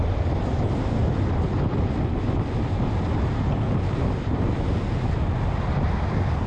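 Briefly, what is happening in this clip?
Steady wind rush buffeting the microphone, mixed with the motorcycle's engine and tyre noise while cruising at speed on the highway.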